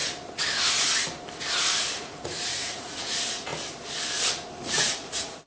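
Repeated rasping, scraping strokes, roughly one a second and uneven in length, over a faint steady hum; they stop abruptly near the end.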